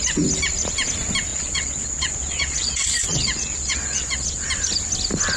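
Wild birds chirping, many quick short calls over a steady high-pitched tone. The calls grow louder about two and a half seconds in and again near the end.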